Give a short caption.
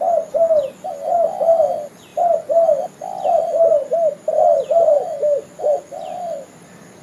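Spotted dove (tekukur) cooing in quick repeated phrases, in runs broken by a few short pauses, with faint high chirps in the background.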